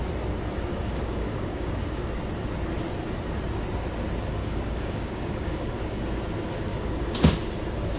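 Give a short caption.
Scania K230UB city bus heard from inside the cabin, creeping in traffic.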